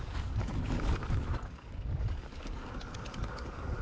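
Specialized Stumpjumper mountain bike riding down a loose, slippery dirt trail: tyre noise on the dirt and the bike rattling, with a cluster of sharp clicks about three seconds in. Wind buffets the microphone.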